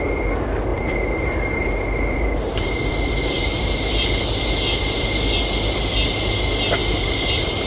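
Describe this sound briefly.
Insects singing.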